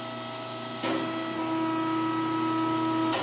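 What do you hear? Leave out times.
Electric rebar bending machine humming, with sharp clicks as the bending turntable is switched on and off.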